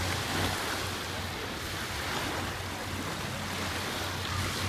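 Ocean surf washing on a beach: a steady, even rush of waves.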